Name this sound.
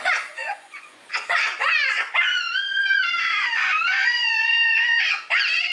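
laughter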